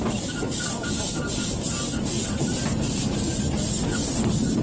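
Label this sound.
steam locomotive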